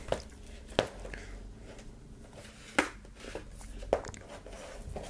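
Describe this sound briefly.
Plastic shrink wrap crinkling and a cardboard LP jacket sliding and knocking as its contents are pulled out of the slit wrapping. Scattered sharp clicks and short rustles.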